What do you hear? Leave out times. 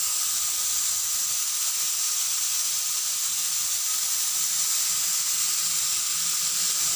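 Steady high hiss of compressed air escaping.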